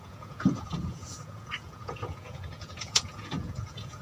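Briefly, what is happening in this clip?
Boat noises on a small wooden fishing boat: scattered light knocks and clicks.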